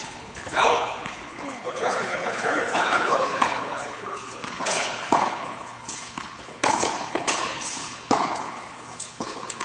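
Tennis balls struck by rackets and bouncing on the court during a rally: a string of sharp hits about a second or two apart, with people talking in the background.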